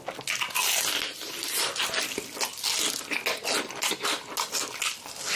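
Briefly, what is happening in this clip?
Close-miked chewing of crispy fried chicken: a dense run of sharp, irregular crunches as the fried batter breaks between the teeth.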